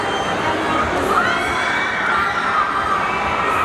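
A crowd of fans screaming and cheering at a steady loud level, with high-pitched shrieks rising and falling above it from about a second in.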